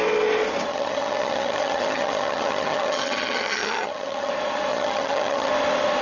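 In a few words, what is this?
wood lathe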